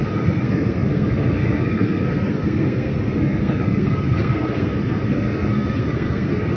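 Airliner cabin noise on the approach to landing: a steady, low rush of engines and airflow, with a faint steady hum higher up.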